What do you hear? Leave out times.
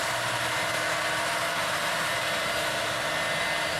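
New Holland T7.290 tractor working under load while drilling with a Horsch Serto 12 SC seed drill.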